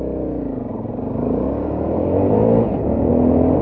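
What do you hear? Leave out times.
Trail motorcycle's engine easing off and settling to a steady idle, with a few sharp clicks.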